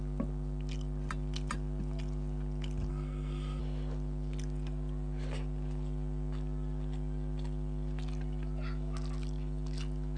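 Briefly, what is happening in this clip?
Close-miked chewing and mouth sounds of a person eating rice and fish curry by hand, with many small wet clicks.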